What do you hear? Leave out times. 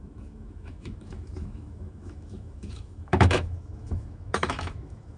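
A metal brake caliper, a Lucas rear unit, being handled on a workbench: small clicks and knocks.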